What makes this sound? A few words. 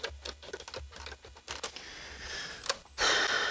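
keyboard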